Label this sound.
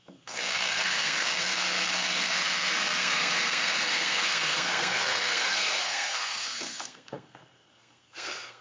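electric drill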